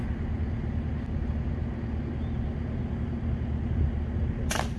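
A steady low mechanical hum with a constant tone. About four and a half seconds in comes a single short, sharp crack, the report of a shrouded PCP air rifle shot.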